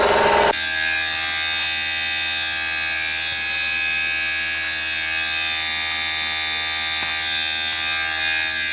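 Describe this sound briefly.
Air spray gun spraying catalysed high-build primer.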